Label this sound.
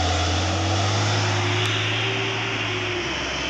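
truck engine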